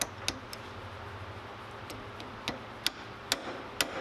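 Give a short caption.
A hammer tapping a small pin punch to drive a tight retaining pin out of an MG overdrive's planet gear carrier.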